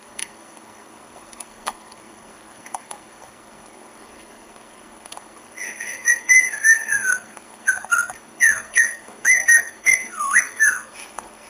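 A few faint computer-mouse clicks, then from about halfway through a run of short whistled notes lasting about five seconds, several of them sliding downward in pitch.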